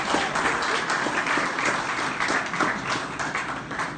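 People applauding, dying down near the end.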